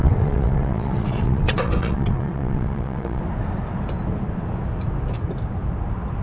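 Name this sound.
background rumble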